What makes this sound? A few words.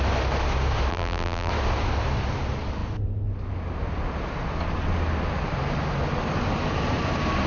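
background noise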